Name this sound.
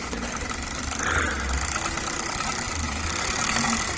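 chain drive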